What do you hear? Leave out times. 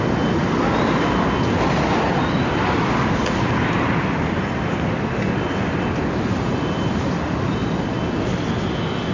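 Steady city street traffic noise, a low rumble with no clear tones.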